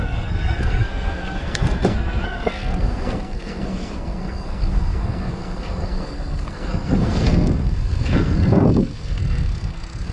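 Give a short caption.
Enduro mountain bike riding over a dirt trail.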